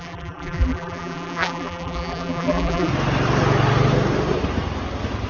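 A motor vehicle passing by: an engine hum and its noise swell to a peak about three and a half seconds in, then fade.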